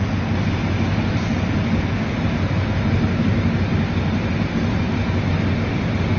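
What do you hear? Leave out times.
Diesel-electric locomotive idling with a steady low engine drone.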